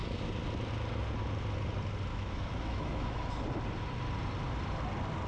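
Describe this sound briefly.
Small motorcycle's engine running while riding in city traffic, rising in pitch as it accelerates a couple of times, with road and wind noise.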